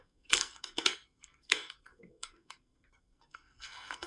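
Gel pens and their plastic packaging being handled: a string of sharp, irregular plastic clicks and taps, with a short rustle near the end.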